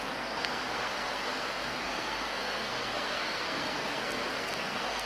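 Steady background hiss, the room tone picked up by a stage microphone, with a faint click about half a second in.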